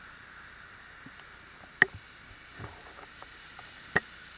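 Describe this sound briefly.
Water rushing down a concrete spillway channel at the top of a waterfall, a steady hiss-like rush.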